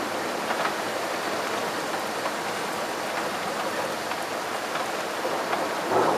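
Steady rain hiss during a night thunderstorm, with a louder rumble swelling up from about five and a half seconds in and peaking at the end.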